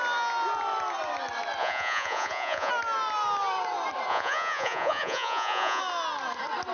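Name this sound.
crowd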